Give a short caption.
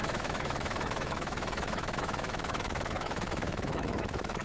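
Steady drone of a helicopter's engine and rotors with rushing air noise, unchanging throughout.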